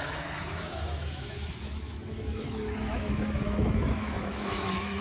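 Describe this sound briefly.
Engines of off-road 4x4 race vehicles running hard in a drag race.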